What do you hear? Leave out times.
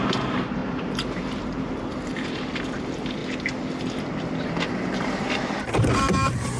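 Steady low hum inside a parked minivan's cabin.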